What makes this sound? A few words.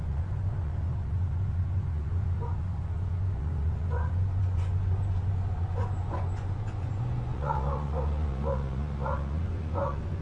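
truck engine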